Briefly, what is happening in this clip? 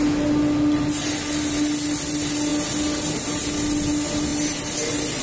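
Steady hum of workshop machinery, one constant tone.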